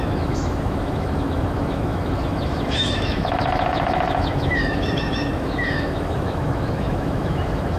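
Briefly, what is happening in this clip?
Hairy woodpecker drumming on dead wood.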